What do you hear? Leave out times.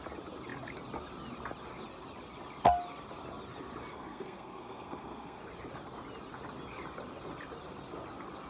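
A large flock of white chickens clucking and calling all together in a steady chatter.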